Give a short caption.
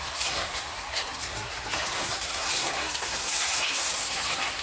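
Hydraulic grapple of a scrap-metal crane truck crushing and tearing a car body: irregular metal crunching, cracking and scraping over the steady running of the truck's engine.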